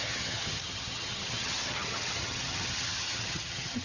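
Steady hiss of spraying water, with a light click about a second in.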